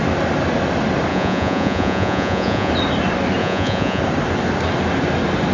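Steady low rumble of an inland motor cargo ship's diesel engine, with the ship moving slowly ahead.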